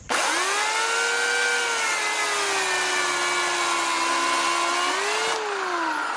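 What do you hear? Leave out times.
Corded Oregon electric chainsaw with a self-sharpening chain cutting through a log.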